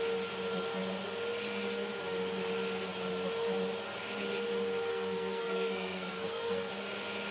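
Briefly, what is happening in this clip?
Bissell Helix upright vacuum cleaner running continuously with a steady motor whine, its suction and brush noise swelling and dipping slightly as it is pushed back and forth over a rug and carpet.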